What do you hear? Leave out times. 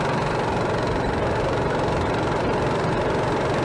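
Coleman mini bike's small single-cylinder four-stroke engine running steadily at low riding speed, loud and close to the microphone.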